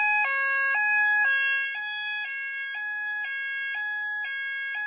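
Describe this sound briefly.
Fire alarm sounders on a System Sensor AlarmSense two-wire fire alarm test rig going off: first a single steady high beep.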